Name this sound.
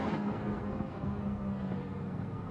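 car engine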